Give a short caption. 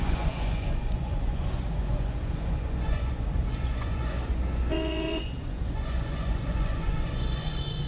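Steady engine and road rumble heard from inside a car in heavy traffic, with vehicle horns honking.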